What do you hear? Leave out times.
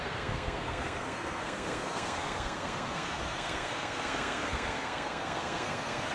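Steady wash of sea surf on a rocky shore, with wind noise on the microphone.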